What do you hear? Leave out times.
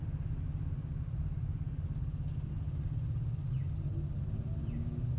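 Italika DT 125 motorcycle's single-cylinder four-stroke engine running steadily while riding.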